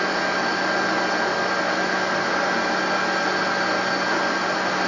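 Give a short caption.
Steady whirring hum of aircraft machinery inside a Handley Page Victor's cockpit, with a constant high whine over it and no change in pitch or level.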